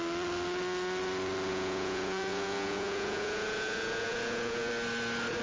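Yamaha YZF-R6 inline-four engine at high revs under acceleration, its pitch climbing slowly and steadily, with wind rushing past the bike.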